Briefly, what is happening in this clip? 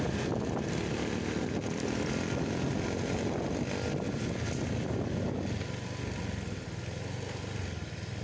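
Motorcycle engine running steadily while riding, heard from the rider's seat.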